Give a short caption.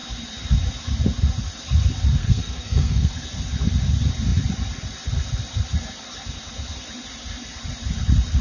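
Wind buffets the microphone in uneven gusts of low rumble. Beneath it runs a steady hissing drone from a swarm of robbing honey bees flying around the cutout.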